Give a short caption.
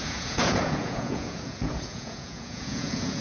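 Propane gas cylinders in a burning vehicle exploding one after another.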